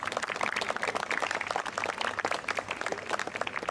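Audience applauding, many hands clapping at once, the clapping thinning out near the end.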